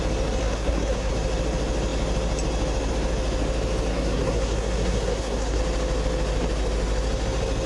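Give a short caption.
Scania 143M truck's V8 diesel engine idling steadily, with a constant low hum and a steady tone over it.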